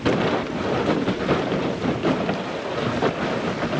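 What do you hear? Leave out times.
Shallow river rapid rushing and splashing around a wader's legs and a kayak's bow as the kayak is hauled upstream by its handle, with constant irregular splashes.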